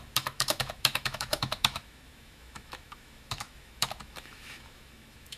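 Computer keyboard typing: a quick run of keystrokes for about two seconds as a date is typed into a form field, then a few single clicks spaced out through the rest.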